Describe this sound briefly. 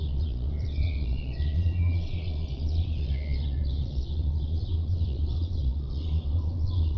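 Many small birds chirping continuously in a dense morning chorus, with a few clearer, lower calls standing out, over a strong steady low rumble of city background noise.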